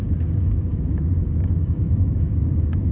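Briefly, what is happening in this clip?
Steady low rumble of an airliner's cabin on final approach: jet engine and airflow noise heard inside the cabin beside the wing.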